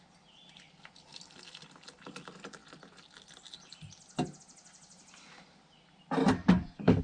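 Hot water poured from a stovetop kettle into a mug, a splashing trickle for a few seconds with a single knock partway through. It is followed near the end by three sharp, loud clunks of the kettle or mug being handled.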